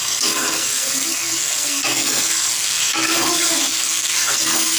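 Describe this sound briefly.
Sliced onions sizzling in hot oil in an aluminium kadhai.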